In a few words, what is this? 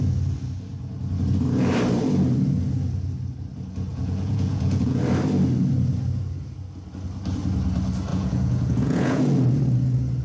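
motorcycle exhaust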